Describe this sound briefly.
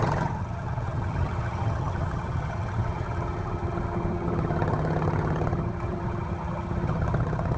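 Harley-Davidson Sportster 1200 Forty-Eight's air-cooled V-twin engine running on the move, through a flap-valve exhaust. Its note changes several times as the rider works the throttle.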